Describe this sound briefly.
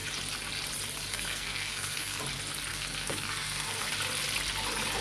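Butter sizzling as it fries in a hot wok, stirred with a wooden spatula that scrapes and taps the pan now and then.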